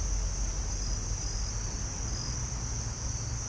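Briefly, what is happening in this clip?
Steady chorus of crickets: a constant high-pitched trill with faint, evenly repeated chirps over it, above a low rumble.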